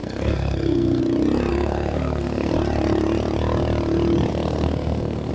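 Motorcycle taxi's engine running under load as it climbs a muddy dirt track, heard from the pillion seat; it gets louder about half a second in and then holds steady.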